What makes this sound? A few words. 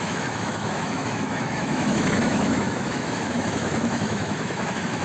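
passenger train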